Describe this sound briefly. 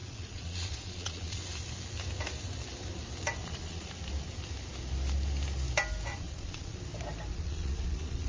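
Galunggong (mackerel scad) sizzling on a grill pan as a fork turns them, with scattered sharp clicks of the fork against the grates and fish.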